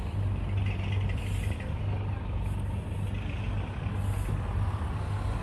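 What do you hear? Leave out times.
Steady low mechanical drone of running fairground machinery, with an even hum under a wash of outdoor noise.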